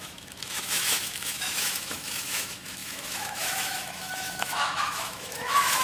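Thin plastic bag crinkling and rustling in irregular bursts as a baby macaque tugs and pulls at it. From about halfway, chickens call in the background.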